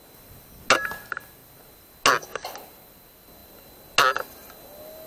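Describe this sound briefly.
Six shots from a sub-12 ft-lb air rifle, each a sharp crack at uneven spacing, several followed closely by a quieter knock.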